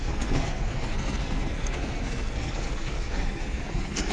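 Vehicle driving, heard from inside the cabin: a steady low rumble of engine and road noise mixed with wind noise.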